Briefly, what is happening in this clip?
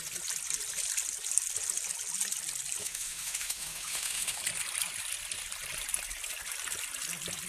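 Spring water pouring from a pipe and splashing into a rocky pool, a steady trickling hiss.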